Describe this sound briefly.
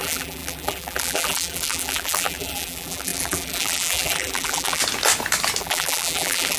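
Plastic packaging crinkling and crackling in irregular bursts as Beyblade parts are worked out of their wrapping by hand.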